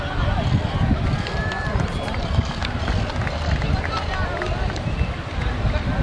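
Several voices shouting and calling out at once from players and onlookers at a rugby match, over a steady low rumble.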